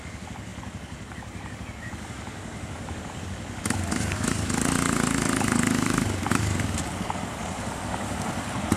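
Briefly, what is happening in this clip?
Yamaha MT-03's single-cylinder engine through a Takkoni aftermarket silencer, idling.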